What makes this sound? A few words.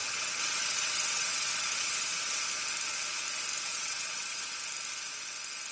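whir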